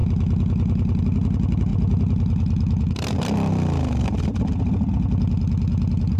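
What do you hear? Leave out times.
Yamaha V Star 1300 (XVS1300) V-twin engine running loud through drag pipes as the bike rides along.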